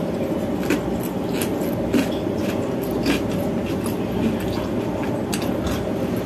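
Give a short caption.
A person eating rice with her fingers from a steel bowl.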